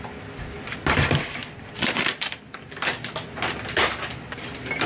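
A plastic laundry basket holding detergent bottles being lifted, set down and handled: a string of knocks and rattles about one a second, with a quick cluster of clatters just after two seconds in.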